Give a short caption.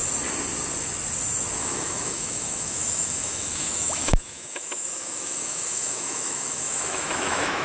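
Rainforest sound in several cuts.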